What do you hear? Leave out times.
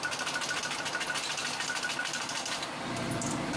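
Raw banana being sliced on a plastic mandoline slicer: rapid, regular scraping clicks of the slicing strokes.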